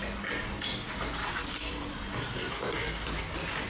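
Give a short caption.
Chopsticks clicking and tapping against a small glass dipping bowl, in scattered sharp clicks, with close chewing of soft boiled dumplings in between.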